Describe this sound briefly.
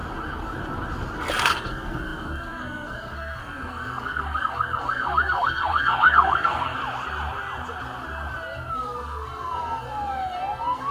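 Police car sirens passing.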